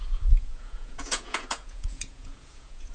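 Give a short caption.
Small die-cast toy aircraft being handled and set down on a plastic toy aircraft carrier deck: a few light clicks and taps over soft low handling bumps.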